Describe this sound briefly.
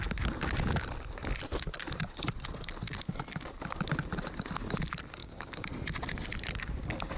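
A mountain bike rattling and clattering at speed over rocks and roots on a rough, wet trail descent: a dense, uneven stream of knocks from the frame, chain and tyres, with a heavy low rumble of wind buffeting the camera microphone.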